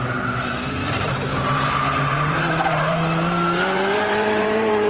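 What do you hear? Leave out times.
Track cars sliding through corners: engines revving high, their pitch rising and falling, with tyres squealing.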